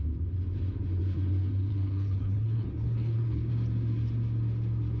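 Jet boat's inboard engine running with a steady low rumble, its pitch stepping up about two and a half seconds in as it picks up revs.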